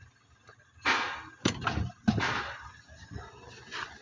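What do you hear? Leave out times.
Irregular metal knocks and clanks as steel tools and a long bar are handled and struck while the suspension is dismantled. There are about eight to ten separate sharp strikes, some with a short ringing tail.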